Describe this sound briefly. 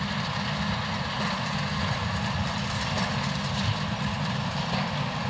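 Tractor engine running steadily under load while driving a Massey Ferguson baler in straw: a continuous mechanical drone with no pauses or changes.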